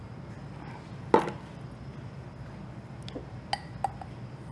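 Glassware and kitchen utensils being handled: one sharp knock with a short ring about a second in, then a few lighter clinks near the end.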